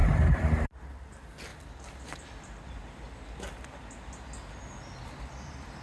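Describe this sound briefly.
Trains passing a station platform in cut-together clips.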